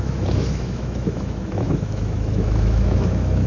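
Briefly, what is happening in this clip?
Motorcycle engine running steadily while riding, with wind buffeting the microphone.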